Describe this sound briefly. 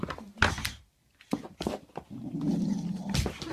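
Boxer dog growling in low rumbling stretches while it paws at a metal dumbbell, with a few sharp knocks of the dumbbell against the floor.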